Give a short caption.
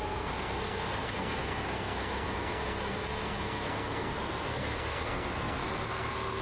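Sodi RT10 kart's Honda GX270 single-cylinder four-stroke engine running on track.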